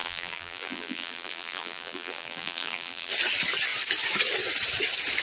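Garden water fountain splashing steadily.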